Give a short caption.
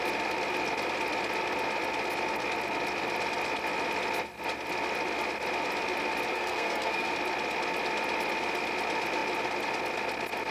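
8 mm film projector running with a steady mechanical whirr and a constant two-note hum.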